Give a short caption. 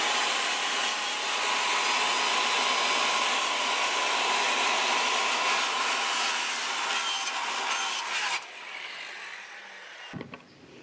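Circular saw cutting through a sheet of black plastic lattice.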